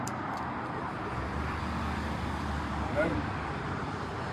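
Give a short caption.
Steady outdoor background noise of road traffic.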